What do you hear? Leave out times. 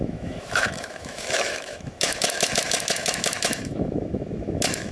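Paintball markers firing.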